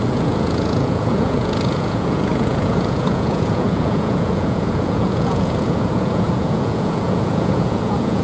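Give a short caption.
Heavy surf breaking, a steady rushing noise with no let-up.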